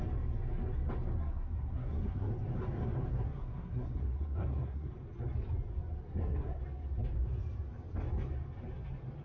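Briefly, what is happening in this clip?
Tram running on rails: a steady low rumble with frequent clicks and knocks from the wheels on the track.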